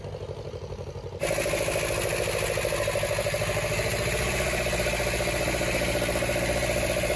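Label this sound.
tractor engine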